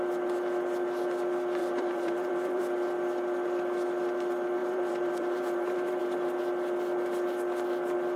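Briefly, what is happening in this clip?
A steady hum of several held tones.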